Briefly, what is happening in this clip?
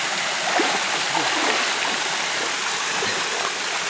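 River water rushing steadily, a continuous hiss of flowing water.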